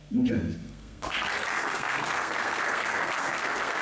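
Audience applauding, breaking out suddenly about a second in, right after a man's last short spoken word.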